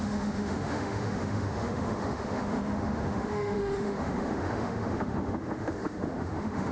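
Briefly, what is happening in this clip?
A BNSF intermodal freight train rolls past close by at speed.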